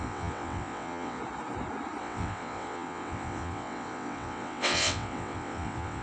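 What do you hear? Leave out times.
A steady background hum and hiss, with soft irregular bumps as a hand colours paper with a pink pastel.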